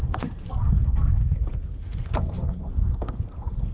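Wind rumbling on the microphone over water lapping against a plastic kayak hull, with scattered short knocks and splashes at uneven intervals.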